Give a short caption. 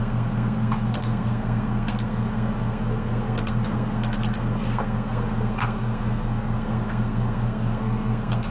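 Scattered sharp clicks from working a computer, some single and some in quick pairs, over a steady low hum.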